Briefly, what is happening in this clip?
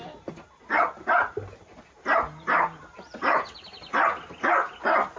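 Sheep bleating.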